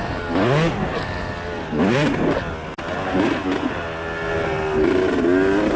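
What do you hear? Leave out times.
Dirt bike engine heard from on board, revving up and down through the gears as it is ridden hard along a dirt race track.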